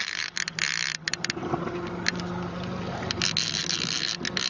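Boat motor running steadily at low speed, a constant low hum, under patches of wind-and-water hiss that come and go, with scattered sharp clicks and knocks.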